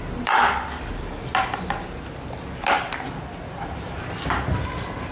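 A metal spoon knocking and clinking against a plate as a toddler scoops at her food: six sharp clinks, the two loudest about half a second in and about two and a half seconds in.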